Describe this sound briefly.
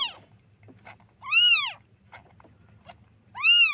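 Newborn kitten crying.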